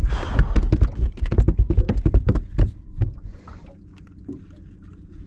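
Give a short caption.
Rapid, irregular knocks and clatter in a small fishing boat.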